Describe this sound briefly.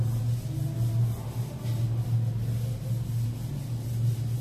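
A steady low hum with faint rubbing sounds over it.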